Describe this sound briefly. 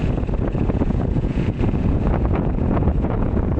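ATV (quad bike) engine running while riding over beach sand, with wind buffeting the microphone in a steady low rumble.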